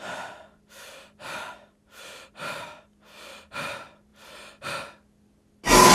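A person breathing heavily and quickly, about two breaths a second, alternating louder and softer. Near the end a loud, sudden horror-film stinger hits, leaving a held ringing tone.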